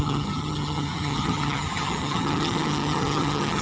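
Diesel engine idling steadily: a low, even hum with a few faint clicks over it.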